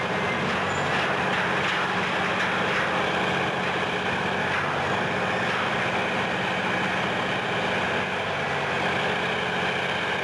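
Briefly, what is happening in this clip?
Diesel engine of a cable-operated Menck crawler crane running steadily under load while it works its boom in demolition.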